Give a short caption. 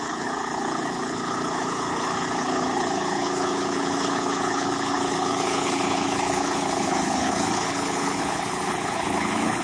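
Engine of a homemade all-terrain vehicle on large low-pressure tyres, running steadily under load as it wades through a pond, with water churned up by its wheels.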